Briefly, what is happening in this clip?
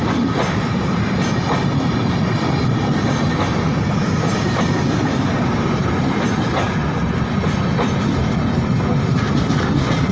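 Nizamuddin Rajdhani Express coaches passing close by: a steady, loud rumble of steel wheels on the rails with scattered clicks as the wheels cross rail joints.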